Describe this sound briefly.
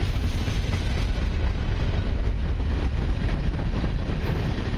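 Freight cars of a long mixed train rolling steadily past: covered hoppers, autoracks and tank cars, with wheels clattering over the rail joints.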